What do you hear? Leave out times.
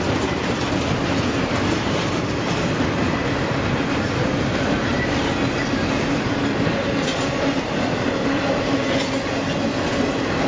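Double-stack intermodal freight train's well cars rolling past: a steady rumble of steel wheels on rail, with clicking as the wheels cross rail joints.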